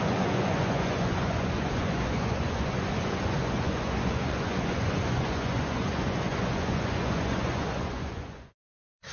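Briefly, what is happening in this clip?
Loud, steady rushing noise like static or rushing water, starting suddenly.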